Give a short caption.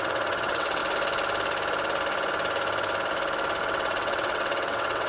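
Super 8 film projector running.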